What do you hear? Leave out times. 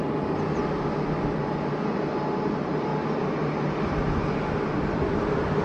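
Jet engines of an ANA Boeing 787 landing and rolling out on the runway.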